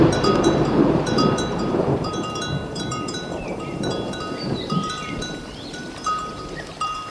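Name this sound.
rain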